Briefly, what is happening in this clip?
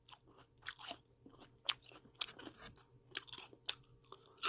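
A person chewing crunchy raw vegetables and fruit close to the microphone: a rapid, irregular run of crisp crunches, with a few louder bites scattered through.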